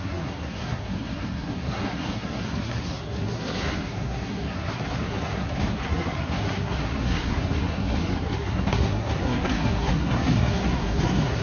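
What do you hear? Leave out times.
Freight train tank cars and covered hopper cars rolling past close by, their steel wheels rumbling steadily on the rails.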